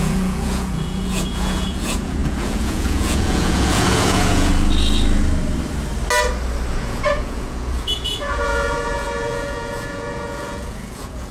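Passing road traffic: a vehicle engine's low rumble that fades toward the end, with short horn toots around the middle and a long horn blast about eight and a half seconds in, lasting about two seconds.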